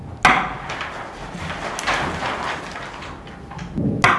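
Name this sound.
knock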